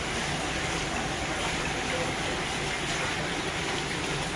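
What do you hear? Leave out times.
Steady rush of running tap water, with a few sharp knocks from the fish and knife being handled on the wooden cutting board.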